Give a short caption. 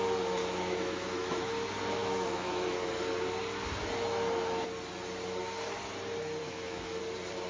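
Bagless upright vacuum cleaner running steadily as it is pushed over carpet, its motor giving a constant high hum over a rush of air.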